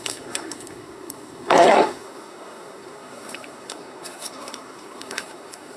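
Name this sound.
plastic lid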